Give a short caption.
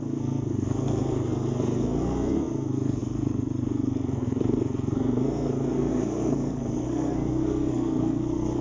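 Engine of an off-road vehicle running under load on a rough dirt track. Its pitch rises and falls with the throttle.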